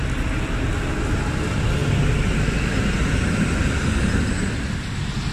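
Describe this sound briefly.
Street tram traffic.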